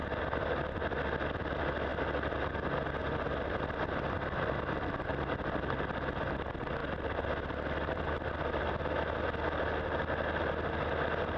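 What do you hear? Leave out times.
Motorcycle engine running at a steady cruising speed, with a constant rush of wind and road noise over it.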